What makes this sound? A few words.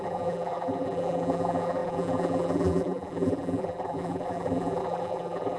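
electric motor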